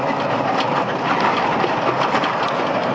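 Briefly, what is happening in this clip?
Steady rattling and running noise of a vehicle in motion, heard from on board, with frequent small clicks and knocks.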